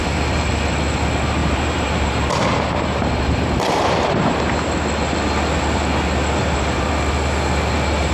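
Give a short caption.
Fireworks going off.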